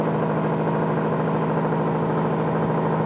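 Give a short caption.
Vehicle engine running steadily at constant speed, a low hum that does not change.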